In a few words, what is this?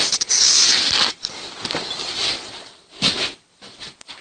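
rustling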